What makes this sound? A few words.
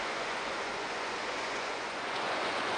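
river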